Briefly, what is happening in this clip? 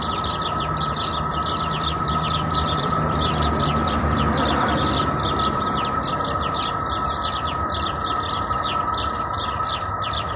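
TCDD E43000-class electric locomotive approaching on the track.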